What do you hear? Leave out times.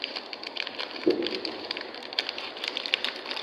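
Plastic snack wrapper crinkling as it is handled.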